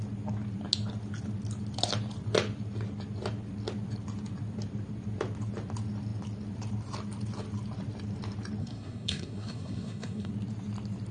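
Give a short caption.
Close-miked eating: wet chewing and lip smacks on mouthfuls of rice and chicken curry eaten by hand.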